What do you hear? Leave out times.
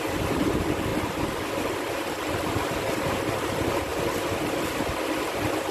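Steady rushing background noise with a faint, even hum underneath.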